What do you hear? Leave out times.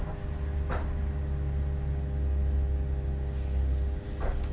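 Interior of a Class 317 electric multiple unit on the move.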